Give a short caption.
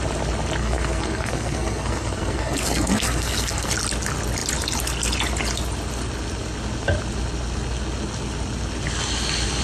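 Pot of rice and chicken gizzards in broth simmering on the stove: a steady bubbling hiss.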